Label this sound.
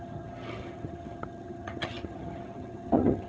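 rifle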